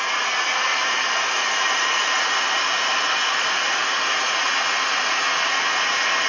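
Handheld hot-air blower running steadily with a whining motor, drying a freshly applied coat of coloured resin on a leather steering wheel. The whine rises in pitch in the first half second as the motor spins up, then holds even.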